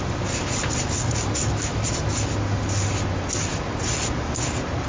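Damp black powder being rubbed by hand through a wire-mesh kitchen strainer onto a metal tray, granulating it: quick, repeated short scratching strokes, about three a second, starting about half a second in.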